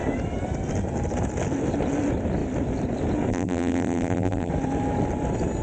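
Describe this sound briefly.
Energica EsseEsse9 electric motorcycle under way.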